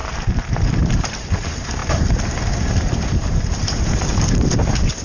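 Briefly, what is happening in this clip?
Electric mountain bike rolling off over gravel with scattered clicks and rattles.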